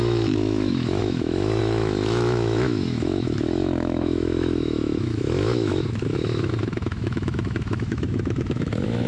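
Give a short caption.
Pit bike's small single-cylinder four-stroke engine heard up close from the bike itself. It revs up and down over and over with the throttle as the bike picks its way along a rough, rooty dirt trail.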